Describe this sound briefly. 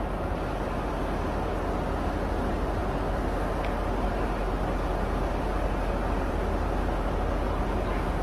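Steady in-flight cabin noise of a Boeing 777-200ER, the drone of engines and airflow.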